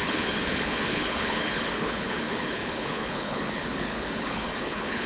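Container train rolling past, a steady noise of wheels on rail that slowly gets quieter. A couple of high steady tones fade out just after the start.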